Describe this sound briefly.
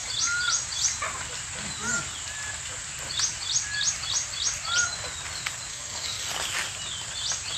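Outdoor bird ambience.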